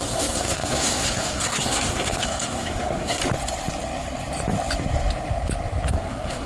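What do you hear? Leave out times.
Irregular sharp knocks and rustles from handling a small, freshly caught rohu while it is unhooked.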